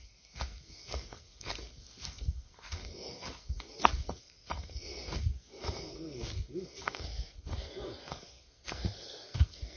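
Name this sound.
footsteps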